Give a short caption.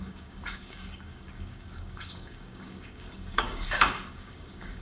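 Gravy being spooned over kofta balls in a glass bowl: faint wet drips and plops.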